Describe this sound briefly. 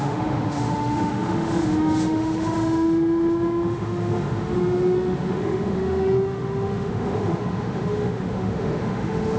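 Keihan 13000 series electric train heard from the front cab while running: the traction motors whine in a slowly rising pitch as the train picks up speed, over a steady rumble of wheels on the rails.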